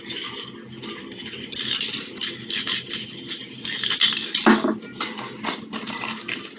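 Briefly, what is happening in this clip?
Aerosol spray-paint can hissing in short bursts.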